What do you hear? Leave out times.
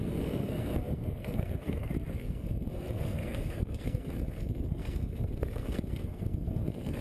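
Heavy wind buffeting on a helmet-mounted camera's microphone, mixed with the rumble and rattle of a downhill mountain bike running fast over a dirt and rocky trail.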